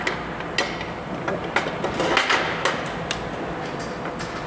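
Aluminium skylight frame extrusions clacking against each other and the metal worktable as they are fitted together by hand: an irregular series of sharp metal clicks and knocks.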